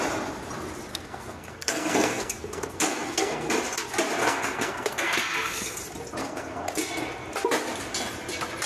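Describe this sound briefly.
Repeated metal clanking and clinking, many short knocks one after another.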